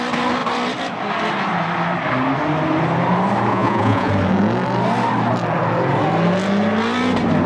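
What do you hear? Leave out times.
Two Nissan Silvia drift cars running in tandem, their engines revving up and down over and over while the tyres squeal and skid through the corners.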